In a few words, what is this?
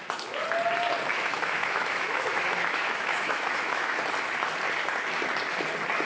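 applause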